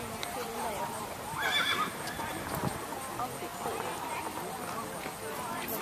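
A horse whinnying once, briefly, about one and a half seconds in, over people talking quietly.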